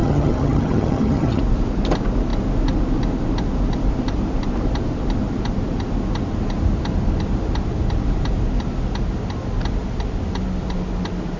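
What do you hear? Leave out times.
Car turn signal ticking at an even rhythm.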